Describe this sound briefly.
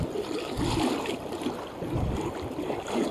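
Flowing river water, with irregular small rustles and knocks close to the microphone.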